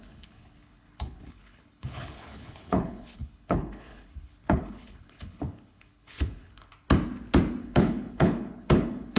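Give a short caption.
A small homemade toki kaupukapu (Māori adze) chopping into a flat wooden carving panel.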